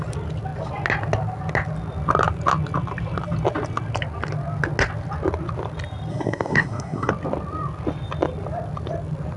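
Close-miked biting and chewing of a hard, crunchy white edible 'stone': a string of sharp, irregular cracks as pieces snap off, with softer chewing crunches between.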